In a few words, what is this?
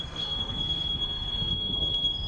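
fire truck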